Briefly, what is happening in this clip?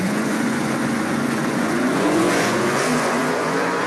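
Drag racing cars on the starting line.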